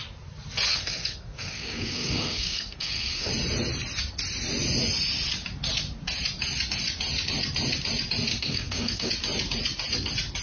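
Aerosol spray can hissing: a few longer sprays over the first half, then a quick run of short bursts, about two a second.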